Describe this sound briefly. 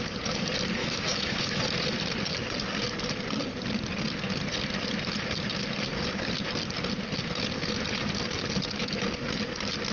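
LEGO train running on plastic LEGO track: a steady motor hum under a fast, irregular clatter of small ticks from the wheels and track.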